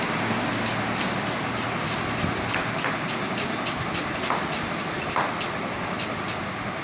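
Chef's knife dicing a carrot on a plastic cutting board: quick regular taps, about three or four a second, with a few sharper knocks, over a steady background rumble.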